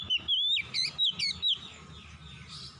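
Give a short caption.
Oriental magpie-robin singing.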